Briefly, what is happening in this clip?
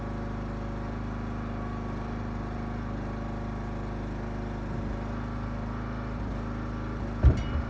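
Huskee 35-ton gas log splitter's engine running steadily, its note sagging briefly several times as the wedge works through the ash blocks. Four sharp thuds stand out above it as split firewood pieces land in the pickup bed.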